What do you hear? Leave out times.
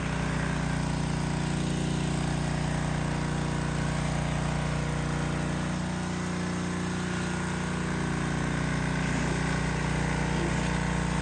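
A pressure washer's small engine runs steadily, with the hiss of water jets spraying from a 15-inch surface cleaner as it is pushed across concrete.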